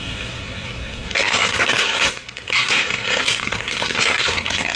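Plastic ramen packet crinkling and rustling as it is handled and opened, in irregular crackly bursts, with one sharp click about two seconds in.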